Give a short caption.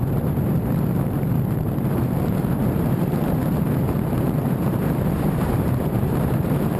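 Steady low rumble of a vehicle on the move, with wind buffeting the microphone.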